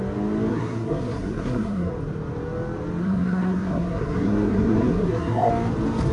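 Honda Elevate's 1.5-litre naturally aspirated four-cylinder i-VTEC petrol engine under full throttle, heard from inside the cabin during a standing-start acceleration run. The engine note climbs, dips briefly about one and a half seconds in, climbs again, and dips once more near the end.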